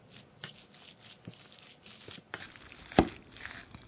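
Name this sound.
spoon and bowl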